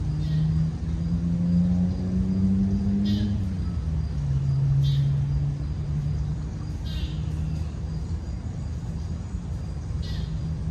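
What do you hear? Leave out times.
A distant engine drones steadily.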